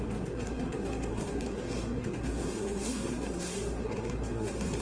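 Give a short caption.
Shinano Railway SR1 series electric train slowing to a halt, heard from inside the car.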